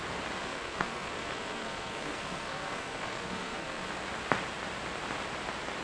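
Steady hiss of an old film soundtrack, with two faint clicks, about half a second in and near the end.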